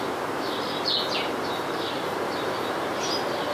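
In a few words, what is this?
jet airliner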